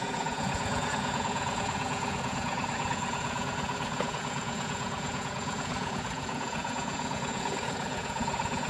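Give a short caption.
Single-cylinder diesel engine of a two-wheel walking tractor running steadily.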